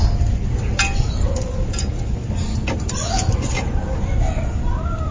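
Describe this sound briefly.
Scissor jack being cranked by hand with a rod handle: scattered light metal clicks and scrapes.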